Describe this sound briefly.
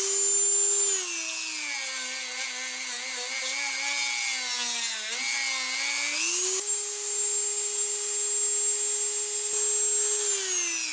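Dremel rotary tool with a sanding drum grinding out the metal exhaust flange opening of an expansion chamber. Its motor whine keeps dipping and rising in pitch as the drum is pressed into the metal and eased off.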